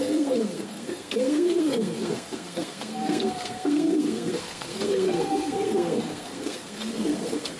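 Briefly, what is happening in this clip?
Domestic fancy pigeons cooing.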